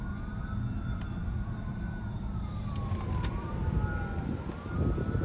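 Emergency vehicle siren wailing, its pitch sweeping slowly up and down again and again, over a steady low rumble that grows louder near the end.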